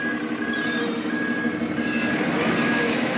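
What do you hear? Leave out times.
Lorry's reversing alarm beeping evenly over the steady run of its diesel engine.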